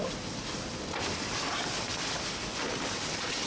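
Plastic protective wrapping being pulled off a robot, rustling and crinkling, with a few sharper crackles.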